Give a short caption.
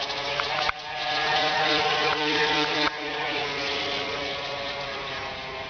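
Radio-controlled model runabout's motor and drive buzzing with a whine of many overtones, its pitch drifting as the boat changes speed.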